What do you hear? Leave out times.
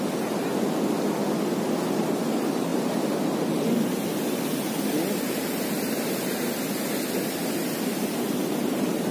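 Steady rushing of water from a river waterfall tumbling over rock, an even hiss with no breaks.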